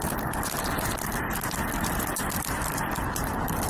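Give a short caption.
Fire crackling, faint: irregular sharp pops and snaps over a soft, steady hiss.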